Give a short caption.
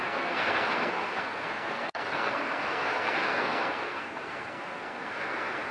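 Sea surf washing up a beach.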